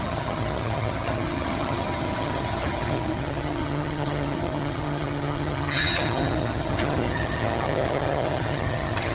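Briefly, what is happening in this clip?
125-ton, 4-metre WE67K CNC hydraulic press brake cycling its ram: a steady hum from the hydraulic unit.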